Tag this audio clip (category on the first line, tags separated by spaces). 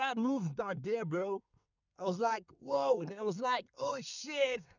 Speech > Solo speech
2025 20s A2WS Adult August Cardioid Dude English-language France FR-AV2 In-vehicle Male mid-20s Mono RAW Single-mic-mono SM57 Surfer Tascam VA Voice-acting